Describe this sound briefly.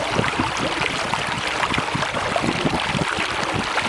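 Rushing stream water, a steady splashing flow.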